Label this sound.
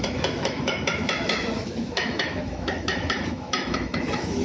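spatula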